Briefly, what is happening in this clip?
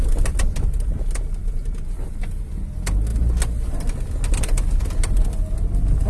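Loud, low rumble of wind and road noise that swells and eases unevenly.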